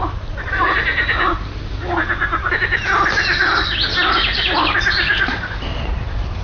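Frogs calling from the reeds: a string of short, rattling croaks, one after another for about six seconds, then stopping.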